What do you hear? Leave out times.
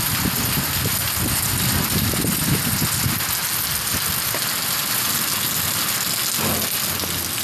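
Heavy rain falling steadily on brick paving and walls: a dense, even hiss with irregular low thuds underneath.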